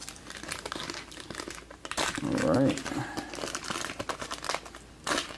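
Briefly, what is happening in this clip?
Foil wrappers of trading-card packs crinkling and crackling in irregular bursts as they are squeezed and pulled open by hand.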